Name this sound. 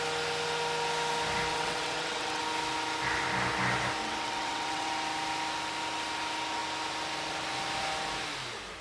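motor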